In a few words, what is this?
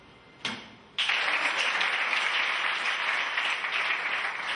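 applause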